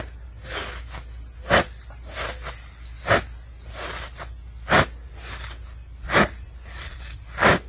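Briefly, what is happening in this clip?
Antique hay knife being driven down through a round hay bale, cutting hay and baling twine.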